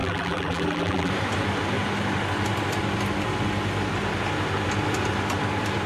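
Engine idling steadily with an even low hum, and a few light clicks during the work on the truck's front.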